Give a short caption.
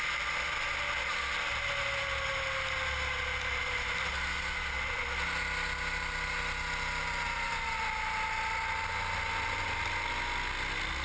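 Sport motorcycle engine heard from an onboard camera at track speed, its pitch falling and rising again and again as the rider rolls off and opens the throttle and changes gear through the corners. Heavy wind rumble on the microphone runs underneath.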